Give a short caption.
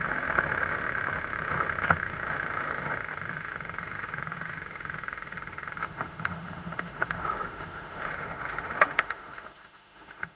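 Road noise and rattling from a bicycle-mounted camera riding over brick and cobblestone paving, with many small knocks.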